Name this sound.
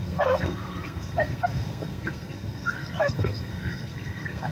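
francolin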